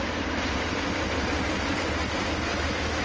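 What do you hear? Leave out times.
Diesel locomotives hauling a long train of milk tank wagons approach and pass, their engines growing steadily louder.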